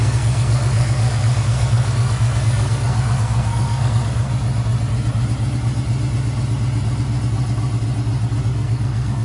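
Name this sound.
truck engine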